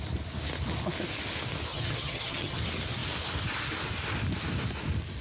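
Hardtail mountain bike descending a rough, leaf-covered trail: wind rushing over the microphone, with dry leaves crunching under the tyres and the bike rattling and jolting over bumps without rear suspension.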